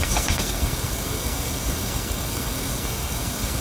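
A quick run of small sharp clicks from handling a perfume sample vial and paper blotter while dabbing the scent on, then a steady faint low hum of room noise.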